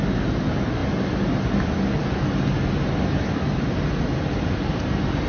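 Steady low rumble and hum of a mainline railway station under its glass roof, with trains idling at the platforms.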